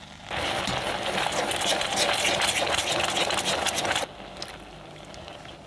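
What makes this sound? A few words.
cooking sauce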